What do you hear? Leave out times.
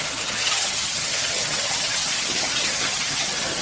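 Water falling and splashing at a largely frozen waterfall, a steady hiss.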